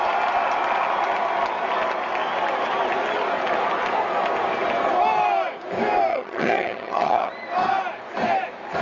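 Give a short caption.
Stadium crowd cheering and whooping.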